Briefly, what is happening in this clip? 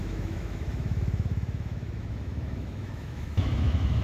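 Road traffic driving through floodwater: vehicle engines rumbling and tyres hissing and splashing through standing water.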